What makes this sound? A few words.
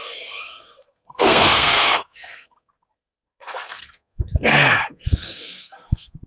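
breathing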